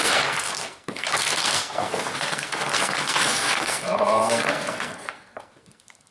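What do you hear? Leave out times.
Brown kraft paper wrapping being torn and crumpled off a cardboard box, a loud uneven crackling.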